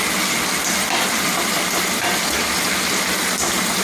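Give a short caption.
A slotted metal spatula scrapes and knocks against an iron kadai as a thick Chinese potato (koorkka) masala is stirred.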